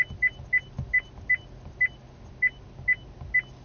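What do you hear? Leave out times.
Honda Connect touchscreen giving a short high beep for each key pressed on its on-screen keyboard while an email address is typed.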